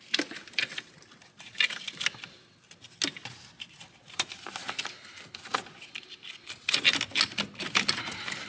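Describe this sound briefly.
Plastic brake booster vacuum pipe being slid and worked out from among the engine-bay parts: irregular clicks, taps and rattles.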